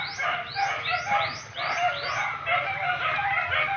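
Several birds calling and chirping, with a series of quick rising whistled notes, about three a second, that stops about halfway through.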